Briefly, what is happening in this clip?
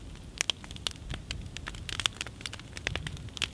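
Upright piano burning in the open.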